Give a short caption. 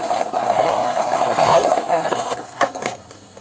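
Plastic toy car pushed by hand along concrete, its wheels rolling and scraping with a rattle.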